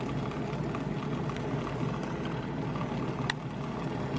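Nespresso milk frother running steadily while it heats and whisks milk, with a single sharp click about three and a half seconds in.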